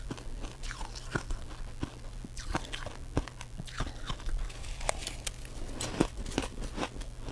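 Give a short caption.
Close-miked crunching and chewing of crumbly frozen purple ice, in many irregular crackling bites. A low steady hum runs underneath.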